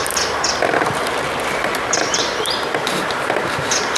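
Short, high bird chirps over a quiet steady outdoor background, with a few sharp clicks scattered through, the clearest about a second in.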